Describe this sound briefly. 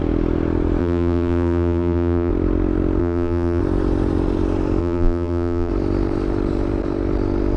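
Motorcycle engine running at a steady pace under heavy wind noise on the microphone.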